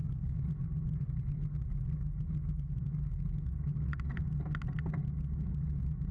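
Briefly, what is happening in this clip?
Steady deep rumble of wind and tyre noise picked up by a bicycle-mounted action camera while the bike rolls along an asphalt lane, muffled with little treble.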